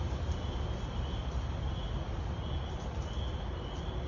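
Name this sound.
thunder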